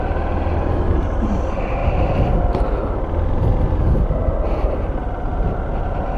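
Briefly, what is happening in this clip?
A 125 cc Honda motorcycle's engine running at low, fairly steady revs as the bike is ridden through a slow U-turn.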